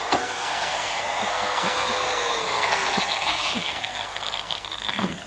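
Angle grinder cutting through a metal pipe: a steady hissing grind over the motor's whine, whose pitch sags about halfway through. The sound fades away over the last couple of seconds.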